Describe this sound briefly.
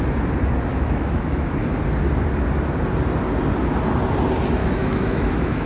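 Vintage trams rolling past along the track one after another, their wheels rumbling on the rails with a few sharp clicks.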